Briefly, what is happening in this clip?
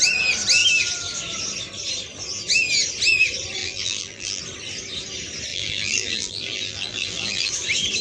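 Small birds chirping: many short, high chirps overlapping without a break.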